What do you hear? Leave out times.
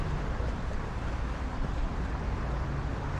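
Gusty wind rumbling on the microphone over a steady wash of traffic noise from the parkway that runs beside the shore path.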